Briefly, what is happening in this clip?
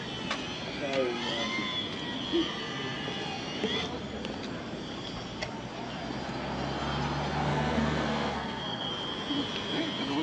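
Outdoor street ambience of passersby's voices on a bridge walkway.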